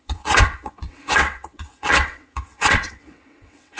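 A chef's knife chopping through firm purple radish onto a wooden cutting board: four crisp cuts, each ending in a knock on the board, about one every 0.8 seconds.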